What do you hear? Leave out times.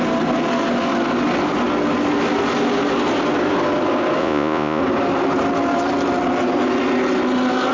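A pack of GT3 race cars running together at steady revs, several engine notes overlapping and drifting slowly up in pitch.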